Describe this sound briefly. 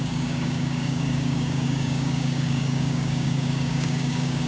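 A steady low machine hum.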